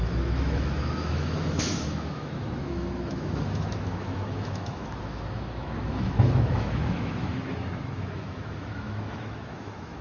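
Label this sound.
street traffic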